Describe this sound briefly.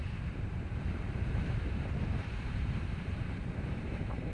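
Airflow of a paraglider in flight rushing steadily over the microphone of a camera mounted on the glider's risers.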